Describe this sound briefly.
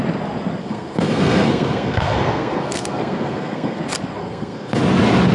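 Aerial firework shells bursting overhead.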